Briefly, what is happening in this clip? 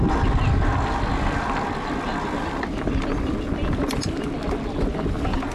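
Mountain bike riding over a rough dirt track: rumble and rattle of the bike and tyres over the bumpy ground, mixed with wind on the microphone.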